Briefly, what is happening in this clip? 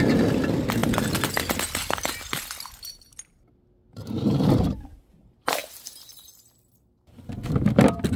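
Glass bottles smashing one after another.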